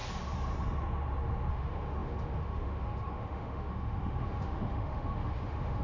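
City transit bus idling at a stop: a burst of air hiss at the start that fades within about a second, then a steady low engine drone with a constant whine over it.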